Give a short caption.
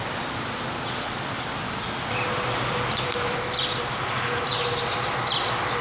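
Birds chirping.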